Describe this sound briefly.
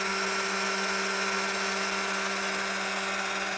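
Master Mechanic MM2908 wet wheel sharpener switched on and running with no load.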